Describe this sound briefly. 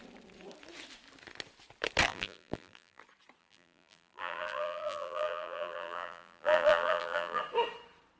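Stray puppies yelping and barking in several short outbursts.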